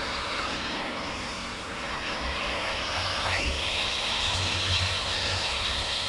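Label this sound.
car polisher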